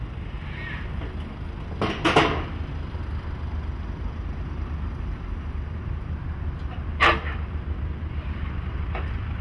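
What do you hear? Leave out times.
Mercedes GLE SUV crawling over wooden and metal obstacle ramps: a steady low rumble of the vehicle at low speed.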